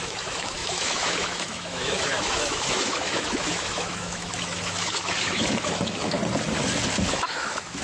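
Steady rush of water and wind noise, with water splashing beside a small wooden boat as something is hauled up over its side.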